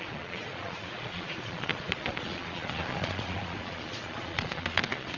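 Rain falling onto wet concrete and puddles: a steady hiss full of sharp drop splats, with a cluster of louder splats about one and a half seconds in and another about four and a half seconds in.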